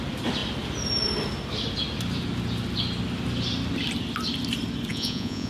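Water splashing and dripping in a stainless-steel basin as star jelly (Nostoc) is rinsed by hand, with a steady low hum underneath. A couple of short bird chirps, one about a second in and a falling one near the end.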